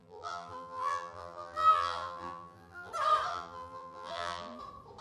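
A person's wordless vocal cries, about five loud honking bursts in a row, each under a second long.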